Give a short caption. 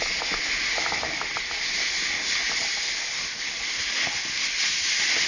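A snowboard sliding down a groomed piste: a steady hiss of the board on packed snow, swelling with each turn.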